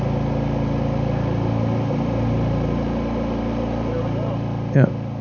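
Harbor Freight Predator 9500 inverter generators running steadily in parallel, an even engine hum, carrying the house's load just after an air-conditioner compressor has started.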